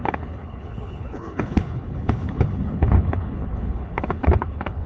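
Aerial fireworks bursting: an irregular string of sharp bangs and pops over a steady low rumble.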